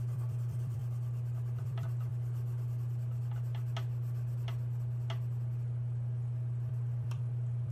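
Colored pencil shading on paper in short strokes, with a handful of light ticks, under a steady low hum that is the loudest sound throughout.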